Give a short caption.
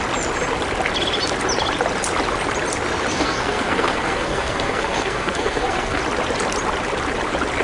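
Steady rush of a mountain river.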